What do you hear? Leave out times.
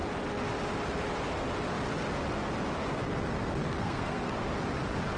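Sport motorcycle engine heard from the rider's seat.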